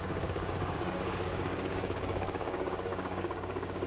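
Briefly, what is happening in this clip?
Sikorsky helicopter in flight overhead with a sling load: its rotor and engine are heard steadily throughout.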